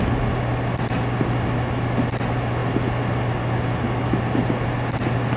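Computer mouse clicking three times, each click a quick double tick, at about a half, two and four and a half seconds in, over a faint steady low hum.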